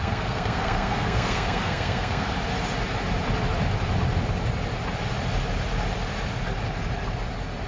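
Steady rumble and tyre hiss of a vehicle driving on a rain-soaked road, heard from inside the cabin.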